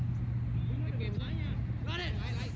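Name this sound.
ball kick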